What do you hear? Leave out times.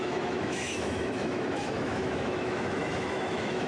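Double-stack intermodal well cars rolling past: a steady, loud rumble and rattle of steel wheels on rail, with a few brief clicks.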